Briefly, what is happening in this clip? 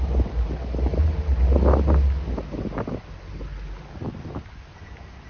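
Gusty wind buffeting the microphone.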